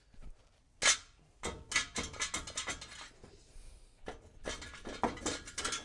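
Rusted front hub and wheel bearing assembly of a Dodge Ram 3500 being worked loose and pulled off the steering knuckle and axle shaft splines: rapid metallic clinks and scrapes in two bursts, the second near the end.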